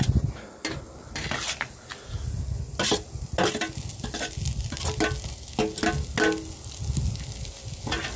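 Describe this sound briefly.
A cleaver chopping greens on a metal plate in a run of sharp, irregular taps.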